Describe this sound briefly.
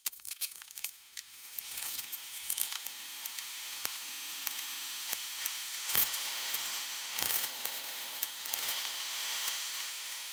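Car engine and road noise recorded inside the cabin, played back sped up, so that it sounds like a high, buzzing whine with a wavering pitch.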